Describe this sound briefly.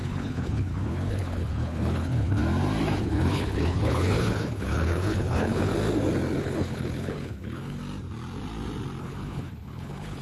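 ATV engines revving and running hard, the pitch repeatedly rising and falling.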